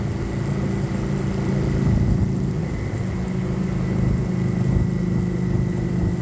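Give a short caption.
Kawasaki Vulcan 900 Classic SE's V-twin engine running at road speed, with wind noise over the microphone.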